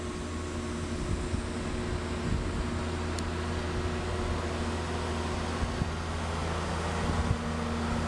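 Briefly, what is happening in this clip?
Caterpillar 740 articulated dump truck's diesel engine running steadily as the loaded truck drives by.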